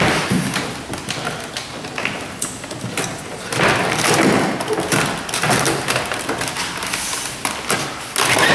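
Plastic car door trim panel being fitted against the door: irregular light knocks, taps and scraping as it is pushed and slid into place, with louder bursts about three and a half seconds in and near the end.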